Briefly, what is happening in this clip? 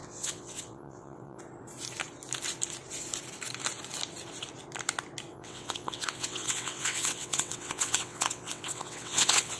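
Baking-paper wrapper of a grilled fish cake crinkling and tearing as it is peeled open by hand.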